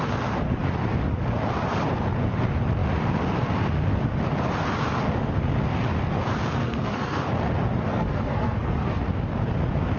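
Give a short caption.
Airflow rushing over the onboard camera microphone of a Sky Surfer radio-controlled glider gliding with its motor off.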